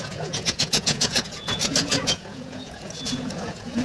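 Precision craft knife cutting along pencil lines in a sheet of paper card: a run of quick, irregular scratchy ticks as the blade drags and catches in the paper, thinning out after about two and a half seconds.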